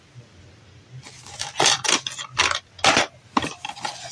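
Hard plastic DVD cases handled by gloved hands: irregular clicks and rattles as the cases are picked up and turned over, starting about a second in.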